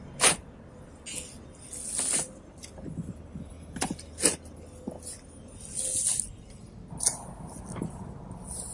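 A long-handled digging tool striking and scraping dry soil and straw stubble: a few sharp strikes with gritty, scraping drags of earth between them.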